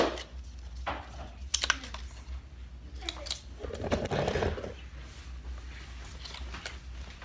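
Scattered clicks, taps and rustling from things being handled, loudest as a short rustle about four seconds in, over a low steady hum.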